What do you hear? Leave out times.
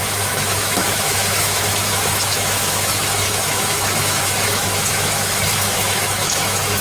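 Lote (Bombay duck) fish fritters frying in hot oil in a wok: a steady bubbling sizzle with a few small pops scattered through it.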